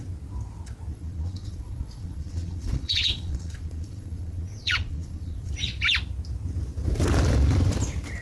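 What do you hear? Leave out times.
Wild birds feeding give scattered short, sharp chirps.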